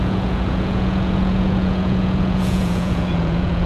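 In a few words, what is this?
tractor engine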